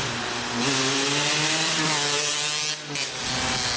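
Small 50cc two-stroke dirt bike engine, a Beta RK6 unit, revving hard as the bike rides off. The pitch climbs and falls, dips briefly about three seconds in, then climbs again.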